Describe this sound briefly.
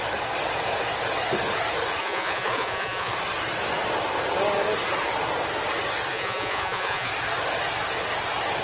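A high-pressure jet pump's water jet blasts against the evaporator coil fins of a split-type air conditioner indoor unit. It makes a loud, steady hiss while washing off caked-on dust.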